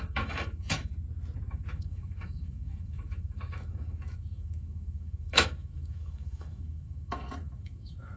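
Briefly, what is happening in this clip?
Scattered clicks and metal knocks from handling a breaker panel's sheet-metal dead-front cover.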